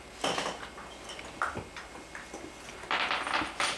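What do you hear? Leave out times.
Plastic Easter eggs clattering against each other in a pile and clicking as they are pulled open by hand: a scatter of light sharp clicks and knocks.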